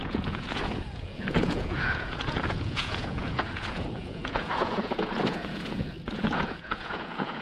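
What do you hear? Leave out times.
Mountain bike riding fast down a dirt trail: tyres rolling over packed dirt and dry fallen leaves, with many sharp rattles and knocks from the bike over bumps.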